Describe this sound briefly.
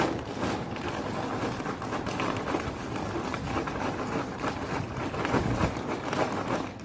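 A plastic dog-food bag rustling and dry kibble rattling out of it as it is poured for dogs.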